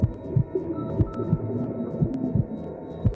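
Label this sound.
heartbeat sound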